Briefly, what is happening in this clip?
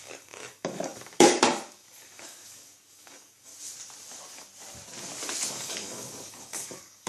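Irregular rustling and handling noises as objects are moved about close by.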